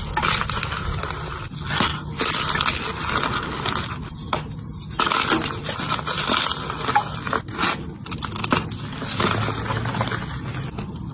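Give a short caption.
Gym chalk blocks overloaded with cornstarch being squeezed and crumbled by hand, with irregular crunchy crackles and soft powdery squeaks.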